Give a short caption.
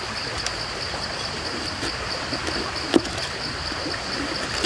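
Heavy steel cleaver chopping a peeled carrot on a banana leaf.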